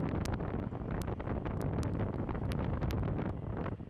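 Heavy wind buffeting on the microphone from riding along a street in an open vehicle, with a low rumble of the ride underneath and frequent sharp pops from gusts hitting the mic.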